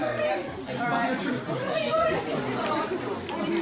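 People talking indistinctly: room chatter.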